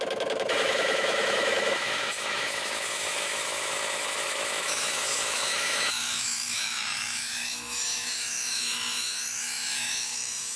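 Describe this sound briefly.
Skil benchtop scroll saw running and cutting Kydex thermoplastic sheet.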